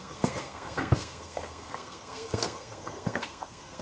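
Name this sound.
footsteps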